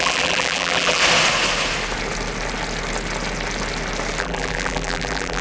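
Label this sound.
sizzling pot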